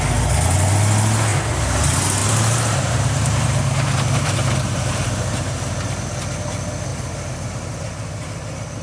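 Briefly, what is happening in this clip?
Pickup truck engine revving as the truck reverses away, growing fainter.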